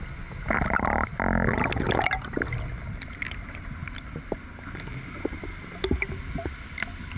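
Water heard through a submerged GoPro's housing: a steady muffled wash with scattered small clicks and knocks, and one loud burst of water noise about half a second in that lasts roughly a second and a half.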